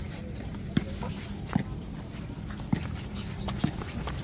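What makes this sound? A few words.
footsteps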